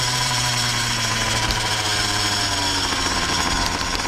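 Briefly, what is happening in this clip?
KTM 50 SX 49cc two-stroke single-cylinder engine on a motorized bicycle, running hard at high revs under throttle, its pitch stepping up and holding.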